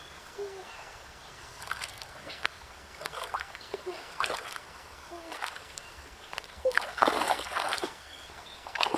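Hands splashing and scooping in shallow stream water while gathering freshwater snails, with a splash every second or so over running water; the biggest splash comes about seven seconds in.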